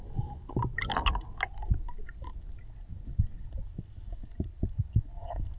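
Underwater sound heard through an action camera's waterproof housing: a constant low rumble with many scattered short clicks and knocks.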